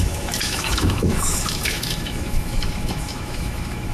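Meeting-room background noise: scattered light clicks and knocks with a couple of low thumps, and a brief voice-like sound about a second in.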